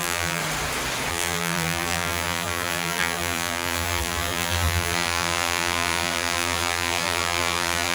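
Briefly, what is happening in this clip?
Monsoon rain falling steadily on trees, leaves and the ground.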